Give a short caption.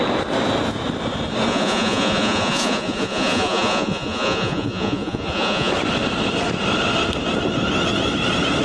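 A ScotRail Class 380 electric multiple unit running along the platform, its wheels rumbling and clattering on the rails. High-pitched wheel squeal rises and fades at times.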